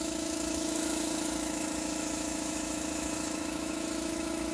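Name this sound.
air blower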